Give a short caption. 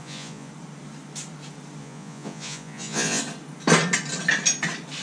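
Scattered metal clinks, clanks and knocks of an engine and its steel engine stand being handled and worked into position.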